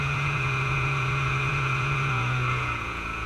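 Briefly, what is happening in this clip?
Snowmobile engine and track running, heard from the rider's seat.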